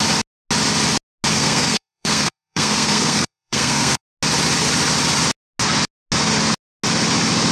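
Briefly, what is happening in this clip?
Band saw driven by a belted single-cylinder diesel engine, running steadily while a plank is fed through it: a low engine drone under a loud hiss of the blade cutting wood. The sound is chopped into pieces by many brief dropouts to silence.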